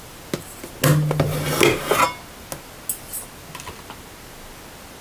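Stainless-steel thermal carafe of a Melitta Look Therm Timer filter coffee machine being pulled out from its place under the filter holder. A click comes about half a second in, then a second or so of loud clattering and scraping of plastic and metal, then a few lighter clicks.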